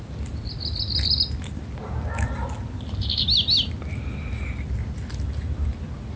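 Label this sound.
bird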